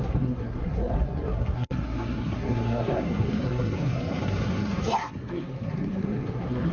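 An old car's engine running with a steady low rumble as it moves slowly, with a sharp knock about five seconds in, after which the rumble drops.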